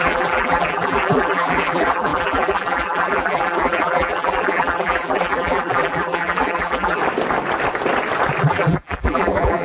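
Audience applauding steadily, a dense patter of many hands clapping, with a brief dropout in the sound about nine seconds in.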